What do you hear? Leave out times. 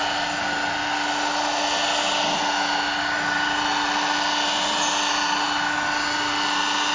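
Electric rotary polisher running steadily at low speed, its pad buffing a gelcoat panel with finishing compound under light pressure.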